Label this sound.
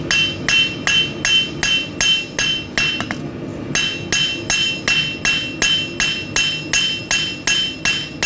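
hammer on anvil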